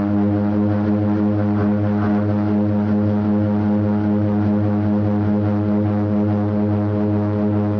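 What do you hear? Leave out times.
Seaplane's propeller engine running up at takeoff power.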